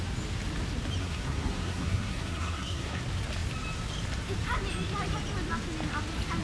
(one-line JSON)
{"title": "Gränertstraße, Kirchmöser, Brandenburg an der Havel - lake side evening ambience", "date": "2022-08-31 20:30:00", "description": "Kirchmöser Dorf, evening ambience at the lake, nothing much happens, wind in riggings, voices from nearby restaurant, cyclists, pedestrians, kids\n(Sony PCM D50, Primo EM172)", "latitude": "52.37", "longitude": "12.43", "altitude": "34", "timezone": "Europe/Berlin"}